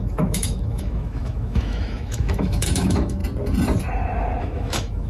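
Plastic cable ties being pulled tight around a copper pipe and plastic spacer: a few short ratcheting zips and clicks, with a louder knock about two and a half seconds in.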